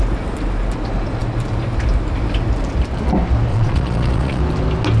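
Flatbread frying in a wide pan, sizzling and crackling with many fine pops, with two sharper ticks about three and five seconds in.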